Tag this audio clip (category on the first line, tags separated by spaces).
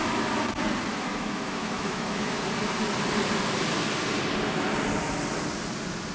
Soundscapes > Urban
urban ventilation ventilator